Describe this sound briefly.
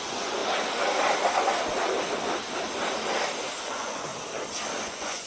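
High-pressure washer lance spraying water onto a car's bodywork: a steady hiss of the jet striking the panels, swelling and fading as the spray moves over the car.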